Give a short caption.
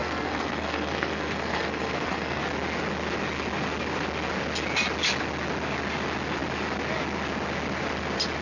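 ALCO diesel locomotive engine running steadily with a constant low hum. There are a few sharp metallic clinks.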